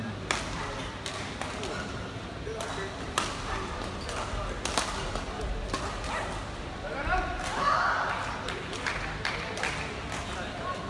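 Badminton hall ambience: a steady background of crowd voices, with scattered sharp clicks of shuttlecocks being struck by rackets.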